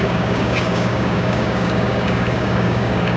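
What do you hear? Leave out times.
Steady low electric hum of the rolled-ice-cream machine's cold plate running, with a few faint crinkles and clicks as foil is peeled off chocolate eggs and a chocolate shell is cracked open.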